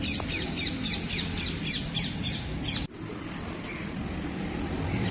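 A bird calling a quick run of short, falling chirps, about five a second, for over two seconds. The sound drops out sharply about three seconds in, and fainter chirps follow over a steady low background rumble.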